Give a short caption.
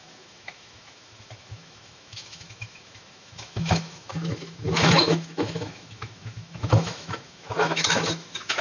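Handling noise from a switching power-supply circuit board being lifted and turned over on a workbench: rustling and scraping.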